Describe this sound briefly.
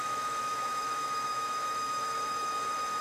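Mazak CNC lathe running a thread-milling cycle, with a loud steady high whine from the spindle drive over machine noise.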